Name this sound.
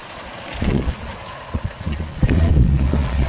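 wind noise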